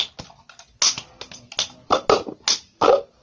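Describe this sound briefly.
A child playing the cup game: hand claps, taps on a table and a cup knocked down onto the surface. About a dozen sharp single claps and knocks come in an uneven rhythm.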